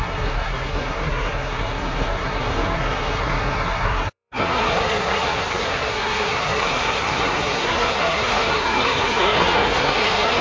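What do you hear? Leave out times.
John Deere 8RX410 tractor's 9.0-litre six-cylinder diesel engine running steadily.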